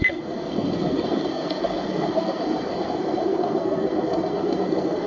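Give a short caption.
Boat engine and propeller heard underwater.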